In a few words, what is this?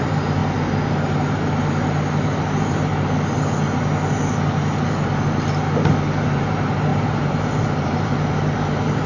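hum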